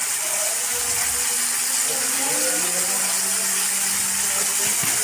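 Red balado chili sauce sizzling in a wok on a gas stove: a steady high hiss, with a faint low hum coming in about halfway through.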